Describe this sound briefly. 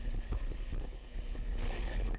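Honda sport bike's engine running with its revs falling as it slows, stepping down in pitch a few times as it changes down, heard from an on-board camera. Heavy wind rumble on the microphone runs under it.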